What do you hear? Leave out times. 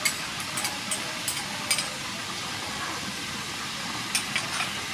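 Chili sauce and seasonings sizzling gently in a frying pan as a steady hiss, with a few light clinks of a spoon scraping sauce out of a small bowl.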